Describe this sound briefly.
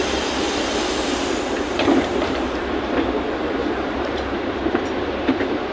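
Cabin noise inside a LiAZ 6213.65 city bus: a steady low rumble from the engine and running gear.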